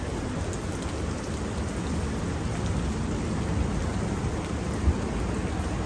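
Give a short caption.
Steady rain falling, an even hiss of drops on the ground.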